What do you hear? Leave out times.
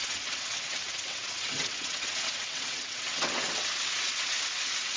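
Chicken, onion, green pepper and carrot sizzling steadily as they stir-fry in a frying pan over a gas burner, with a few scattered knocks as the pan and food are moved.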